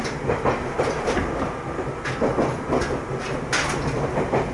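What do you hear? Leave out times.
Ryutetsu 5000-series electric train (car Kumoha 5001, a former Seibu 101-series unit) running along the line: a steady motor and gear hum, with the wheels clicking over rail joints now and then.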